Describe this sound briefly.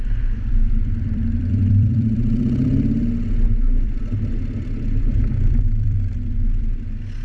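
Audi RS4 exhaust with the pre-catalytic converters and resonator deleted, heard close up at the tailpipe while driving at low speed.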